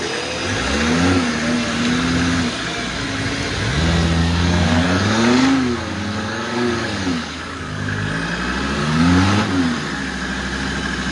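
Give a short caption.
Off-road prototype buggy's engine revving hard again and again under load.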